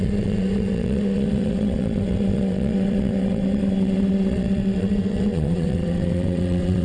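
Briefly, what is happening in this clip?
BMW S 1000 RR's inline-four engine heard from a camera mounted on the bike, running at moderate throttle. Its note climbs slowly for most of the stretch.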